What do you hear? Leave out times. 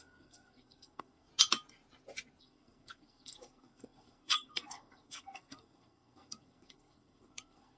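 Someone eating noodles: slurping and chewing, with sharp clicks of chopsticks and a soup spoon against the bowl.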